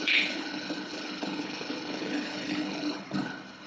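A single sharp click about a quarter of a second in, then a low steady room hum with faint steady tones.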